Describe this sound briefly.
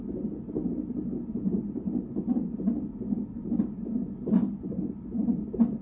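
A fetal heart monitor's Doppler ultrasound transducer playing the unborn baby's heartbeat through its speaker: a fast, steady, rhythmic pulse, with scattered sharp clicks over it.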